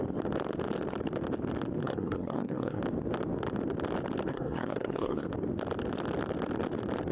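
Steady wind rush on the microphone of a bike-mounted camera moving at about 40 km/h, over the hiss and spatter of a road bike's tyres running through standing water, with many small crackles throughout.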